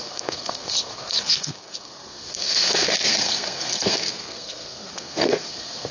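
Clark's nutcracker moving about on dry moss and needles close to the microphone: scattered sharp taps and ticks with short scratchy rustles, a few louder bursts around the middle and near the end.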